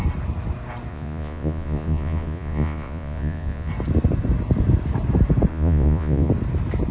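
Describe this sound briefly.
Wind buffeting the microphone in a gusty low rumble.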